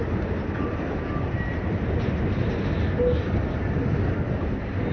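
Freight train's covered hopper wagons rolling past: a steady rumble of steel wheels on rail, with brief faint squeals now and then.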